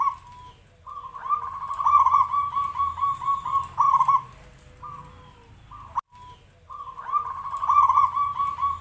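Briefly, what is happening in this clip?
Zebra dove (perkutut) cooing, a big-voiced local bird.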